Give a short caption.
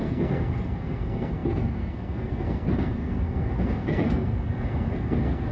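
Running noise inside a JR E531 series electric commuter train's motor car as it brakes for a station: wheels clicking over rail joints over a steady rumble.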